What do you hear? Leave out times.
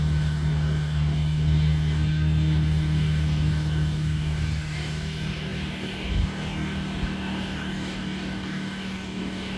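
Scale RC truck running with a steady, deep, diesel-like engine drone that stays at one pitch.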